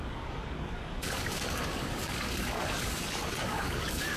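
Wind buffeting the microphone with a low rumble. About a second in it gives way to water splashing and sloshing in a swimming pool as a swimmer does front crawl close by.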